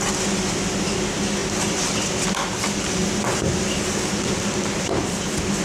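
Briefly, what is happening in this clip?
A paperback book with thick, rough-edged pages handled by hand.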